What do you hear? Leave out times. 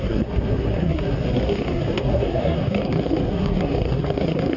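Onboard sound of a Sodi RT8 rental go-kart's engine at racing speed, its pitch rising and falling repeatedly as the throttle is opened and lifted through the corners, over a steady rush of wind and tyre noise.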